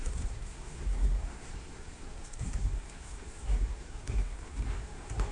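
Computer keyboard typing in scattered, irregular keystrokes, with a few low thumps among the clicks.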